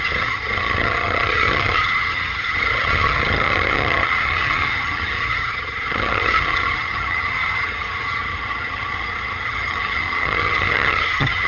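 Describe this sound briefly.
Dirt bike engine running, its level rising and falling.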